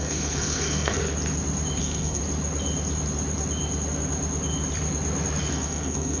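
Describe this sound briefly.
Eating a bowl of instant noodles with vegetables, using plastic chopsticks: scattered clicks and chewing.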